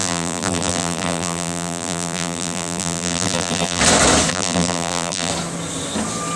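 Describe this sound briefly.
Long-reach demolition excavator running with a steady engine hum.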